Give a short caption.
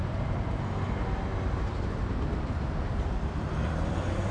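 City street traffic: car engines running and passing over a steady low rumble.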